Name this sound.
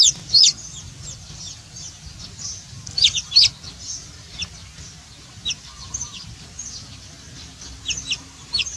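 chick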